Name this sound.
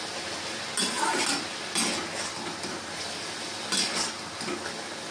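spatula and wok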